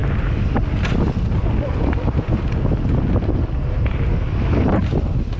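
Wind buffeting the microphone of a GoPro Hero 8 on a mountain bike riding fast down a dirt trail, a steady low rush, with the tyres rolling over loose dirt and gravel and a few sharp rattles from the bike.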